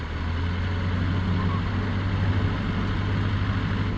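An engine running with a steady low drone that swells about half a second in and eases off near the end.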